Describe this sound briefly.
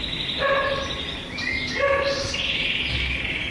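Canary chicks chirping in a cage.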